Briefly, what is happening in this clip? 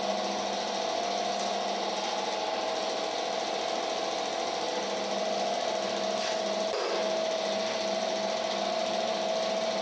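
Film projector running: a steady mechanical whirr and clatter of the motor and film transport.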